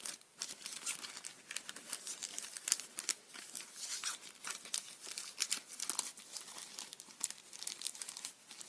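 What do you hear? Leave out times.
Thin clear plastic bag around a set of drink mats crinkling and crackling as it is handled, in many quick, sharp crackles.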